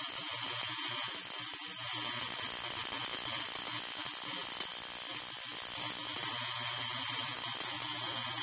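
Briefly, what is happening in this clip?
Rapid crackling buzz of high-voltage sparks arcing at homemade salt-water and foil capacitor jars as they are charged and fire over and over.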